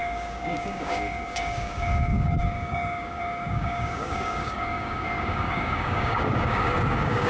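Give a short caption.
Electric passenger train approaching on the near track.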